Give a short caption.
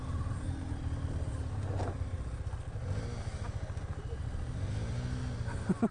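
A 250 cc motorcycle engine runs at low speed with a steady low pulsing.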